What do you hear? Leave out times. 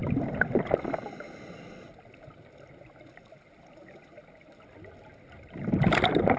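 Scuba diver breathing through a regulator underwater.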